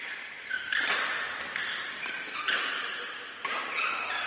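A badminton doubles rally: four sharp racket hits on the shuttlecock, each ringing on in the large hall, with short high squeaks typical of shoes on the court mat in between.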